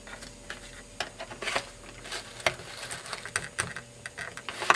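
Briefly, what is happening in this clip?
Lego plastic parts clicking and clacking irregularly as the hand-worked cart tipper arm on a Lego model garbage truck is moved and adjusted.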